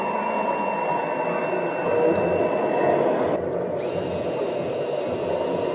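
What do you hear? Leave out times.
Steady whine of the small electric hydraulic pump on a radio-controlled scale tipper trailer as it holds and raises its dump bed.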